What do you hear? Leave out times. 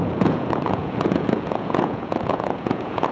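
Fireworks display: aerial shells bursting one after another with sharp bangs and crackling.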